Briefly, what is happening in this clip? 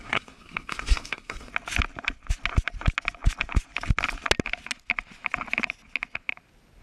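Rapid, irregular clicking and rattling from a GoPro mounted on a dog's collar, jostled as the dog moves through snow.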